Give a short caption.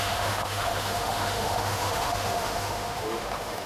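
Water running out of a bleed hose and splashing into a hydraulic bench's sump tank, over a steady low hum from the bench's running pump, while air bubbles are flushed out of the pipe-fittings rig.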